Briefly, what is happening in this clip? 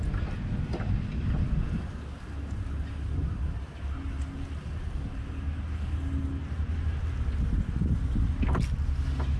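Open-air noise on a small fishing boat.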